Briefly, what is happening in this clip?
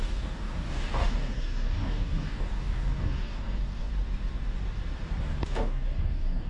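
Inside an Iveco Crossway city bus on the move: a steady low engine rumble and road noise, with scattered knocks and rattles from the body.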